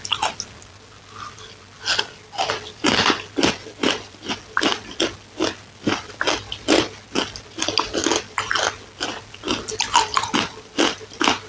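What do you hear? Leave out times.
Close-miked biting, crunching and chewing of a crisp chocolate-coated dessert.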